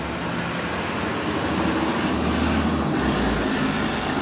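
Steady rushing background rumble with a low hum, swelling through the middle and easing off near the end.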